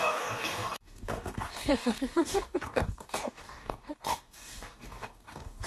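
A loud rushing noise cuts off abruptly about half a second in. Then a dog gives a rapid run of short, high whining yelps, eager for a treat held just in front of it, followed by a few light knocks and thumps.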